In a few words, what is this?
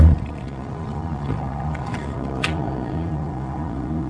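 car door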